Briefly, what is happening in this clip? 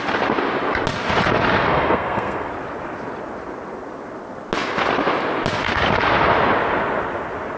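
Aerial firework shells bursting.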